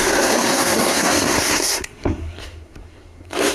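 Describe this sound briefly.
A person slurping buckwheat noodles (makguksu).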